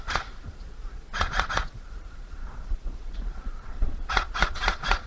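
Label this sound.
airsoft gun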